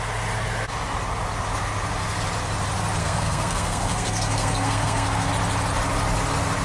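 A Ford Super Duty dually pickup's engine running as it moves slowly through snow and slush, over a steady low hum of idling vehicle engines. The sound grows somewhat louder from about two and a half seconds in.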